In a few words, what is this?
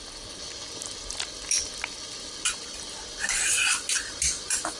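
pan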